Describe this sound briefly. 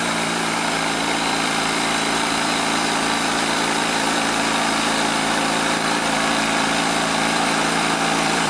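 Portable band sawmill's engine idling.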